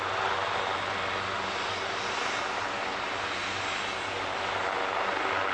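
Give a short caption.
Leonardo AW139 twin-turboshaft helicopter running on the ground with its rotors turning: a steady turbine and rotor hum with a thin high whine.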